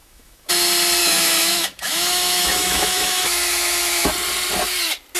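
Cordless drill-driver driving screws in: the motor runs at steady speed in three spells with short stops between them, and two sharp clicks come near the end of the second spell.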